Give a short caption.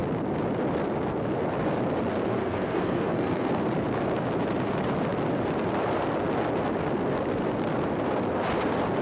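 Steady wind rush on the microphone of a moving motorcycle, with the motorcycle's engine and tyre noise mixed in underneath.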